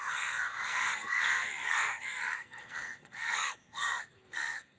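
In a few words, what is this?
crow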